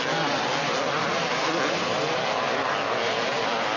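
Several two-stroke motocross motorcycle engines revving, their pitch rising and falling as the riders work the throttle.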